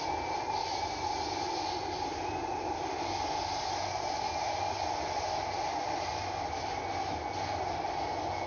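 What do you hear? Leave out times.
Singapore MRT East-West Line train running underground, heard from inside the carriage: a steady rushing rumble with a faint high whine that wavers slightly in pitch.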